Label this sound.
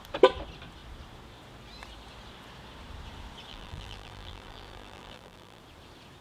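beep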